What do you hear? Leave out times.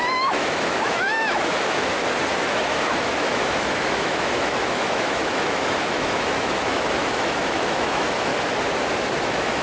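Small wind-driven waves washing steadily onto the shore at the water's edge.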